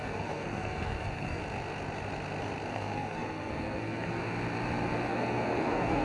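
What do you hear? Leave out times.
Racing kart's Briggs & Stratton World Formula four-stroke single-cylinder engine running at racing speed, its pitch rising and falling as the kart brakes and accelerates through the corners, over a steady rush of wind and tyre noise.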